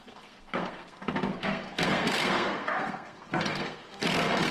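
A power tool running in several bursts, a few short ragged ones and then two longer runs, the last starting near the end.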